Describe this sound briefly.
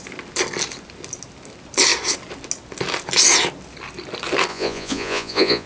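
Close-miked eating of a crisp, seasoned fried chicken drumstick dipped in cream sauce.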